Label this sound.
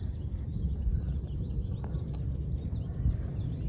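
bird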